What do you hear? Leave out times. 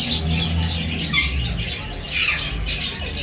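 Birds chirping and squawking over and over, many short calls overlapping, with a steady low hum underneath.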